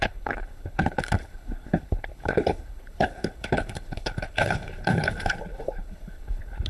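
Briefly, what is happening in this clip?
Water sloshing and gurgling around an action camera in its waterproof housing at the waterline of a kayak.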